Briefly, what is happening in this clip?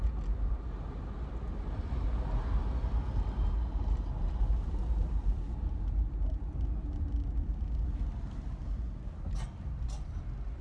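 Road and engine noise inside a moving car's cabin: a steady low rumble with slow rises and falls in pitch.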